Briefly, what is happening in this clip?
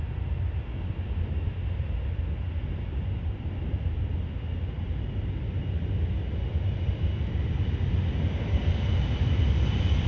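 Boeing C-17 Globemaster III's four turbofan jet engines running at high power as the aircraft rolls along a dirt runway.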